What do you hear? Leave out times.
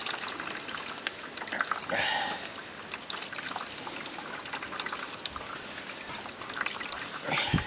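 Wet grains being rubbed and squeezed by hand in a plastic colander.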